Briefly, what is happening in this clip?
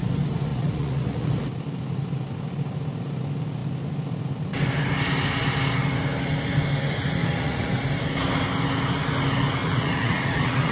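Steady low hum with a few faint clicks and rustles as plastic wrap is handled.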